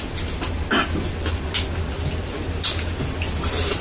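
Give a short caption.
Eating sounds at a table: scattered small clicks and mouth smacks of people eating with their hands from plates and chewing.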